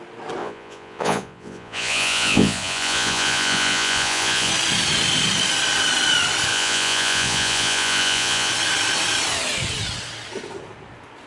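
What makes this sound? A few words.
wire wheel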